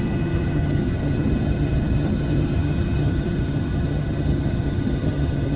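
Airliner's turbofan jet engines running steadily at climb power, heard inside the cabin from a window seat near the wing: a loud, deep rumble with a thin steady whine above it.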